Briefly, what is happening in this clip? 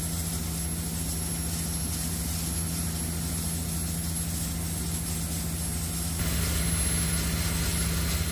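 A high-speed passenger ferry's engines running steadily under way: a loud, constant low drone with a strong steady hum.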